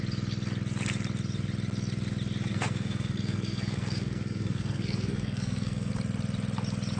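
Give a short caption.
A small engine running steadily with a low drone, with a couple of sharp crackles from the plastic mulch sheet being handled.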